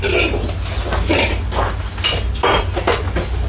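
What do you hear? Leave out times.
Steel trowel scraping and scooping mortar in a plastic bucket during bricklaying, a run of irregular scrapes and clinks.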